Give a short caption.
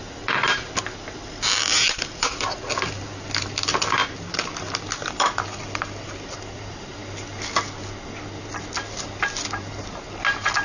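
Scattered clinks and knocks of porcelain bowls being handled on a stone counter.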